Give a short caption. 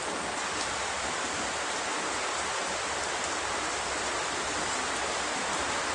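Steady rain falling, a dense even hiss that holds without change.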